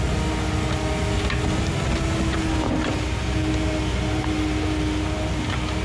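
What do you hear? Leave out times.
Komatsu 170 excavator's diesel engine running steadily while it digs, with the bucket knocking and scraping against soil and stones a few times.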